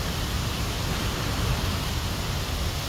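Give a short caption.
Steady rushing noise with a heavy low rumble, unbroken throughout.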